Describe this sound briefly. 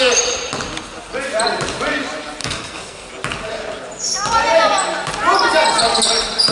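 Live game sound of basketball in a large sports hall: a basketball bouncing on the hardwood court and players' feet, mixed with players' voices calling out, all echoing in the hall.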